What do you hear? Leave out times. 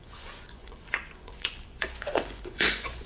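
Close-miked gum chewing.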